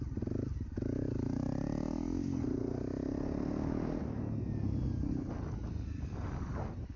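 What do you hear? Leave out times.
Honda CRF250L dirt bike's single-cylinder four-stroke engine running under way, its pitch rising and falling as the throttle is opened and closed.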